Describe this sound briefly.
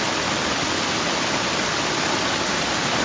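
Steady rain falling on broad taro leaves and garden plants.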